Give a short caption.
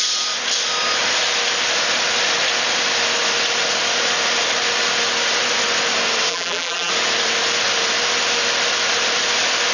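Railroad tie-replacement machine running steadily, its engine giving a constant heavy hum with a high steady tone that wavers slightly in pitch.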